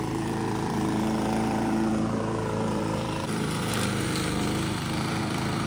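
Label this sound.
lawn mower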